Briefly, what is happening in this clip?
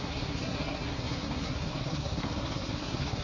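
Homemade engine-driven circular saw bench running, its large blade ripping lengthwise through hardwood logs.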